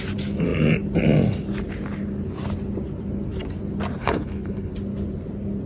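A steady low hum, with a brief louder sound about half a second in whose pitch falls, and a few light knocks from handling the sample pages.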